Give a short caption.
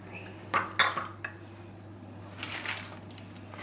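Kitchenware being handled.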